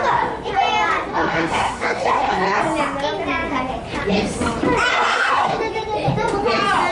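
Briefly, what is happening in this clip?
Many children talking over one another in a classroom, a continuous babble of high young voices with no single speaker standing out.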